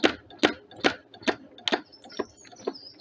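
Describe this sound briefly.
Homemade wood-fired Stirling engine turning over slowly after its flywheel is spun by hand. It gives one knock.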